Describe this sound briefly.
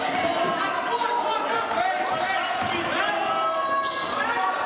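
Gymnasium sound during a basketball game: continuous indistinct crowd voices, with a basketball bouncing on the hardwood floor.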